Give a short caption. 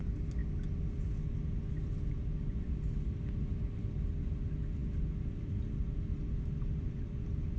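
Steady low rumble with a constant hum, like machinery or ventilation running, and a few faint clicks.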